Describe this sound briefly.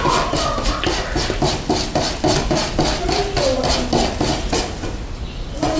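Wire balloon whisk stirring flour into a runny mandazi batter in a bowl.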